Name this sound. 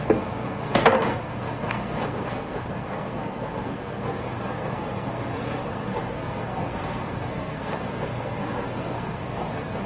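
background noise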